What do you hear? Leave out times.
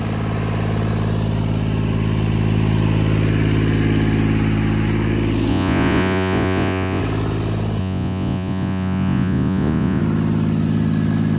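Carlton SP 7015 TRX tracked stump grinder's engine running steadily.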